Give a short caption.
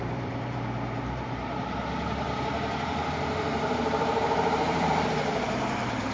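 Heavy diesel lorries, among them Scania and ERF trucks, driving past one after another, their engines swelling and fading as each one goes by.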